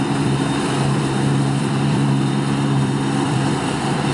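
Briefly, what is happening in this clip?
Deutz-Fahr 5690 HTS combine harvester running steadily under load while cutting barley: a constant engine drone over the whir of its header and threshing machinery.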